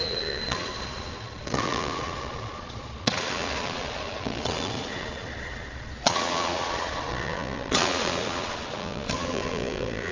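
Badminton racket strikes on a shuttlecock during a rally: five sharp hits, one to three seconds apart, each ringing out in the echo of a large sports hall.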